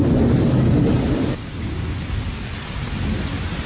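Heavy rainstorm: a dense rush of rain under a deep rumble. It drops off abruptly about one and a half seconds in and comes back strongly at the very end.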